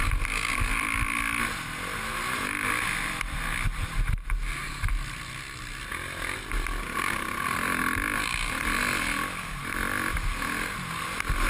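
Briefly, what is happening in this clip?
Motocross bike engine revving hard and easing off over and over as the rider races the track.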